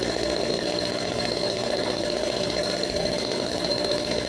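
Century Predator gasser RC helicopter's small two-stroke gasoline engine running steadily, with a fast, even pulsing and no revving, as it turns the main rotor.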